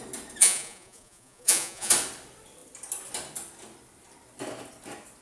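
Sharp metallic clanks and rattles from a steel gate and a scooter being handled. The loudest strike comes about one and a half seconds in, with another about half a second in and lighter clicks and knocks later on.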